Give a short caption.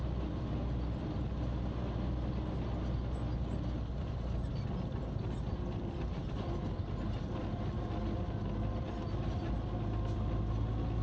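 Inside the cab of an MTZ-80 tractor: its four-cylinder diesel running steadily under load, pulling two trailers, with the cab and controls rattling over a rough dirt track.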